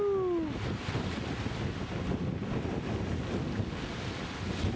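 Heavy storm surf, driven by a hurricane storm surge on a near-peak tide, breaking and rushing up a cobble beach, with strong wind buffeting the microphone.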